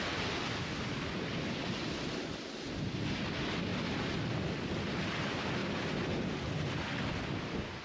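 Strong wind blowing across the microphone: a steady rushing noise that swells and eases in gusts every second or two.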